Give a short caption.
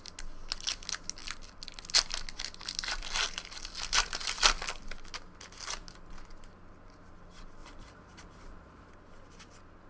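Foil wrapper of an Upper Deck Goodwin Champions trading card pack crinkling and tearing as it is opened and handled, with cards being handled.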